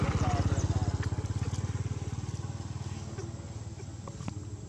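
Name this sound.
motorcycle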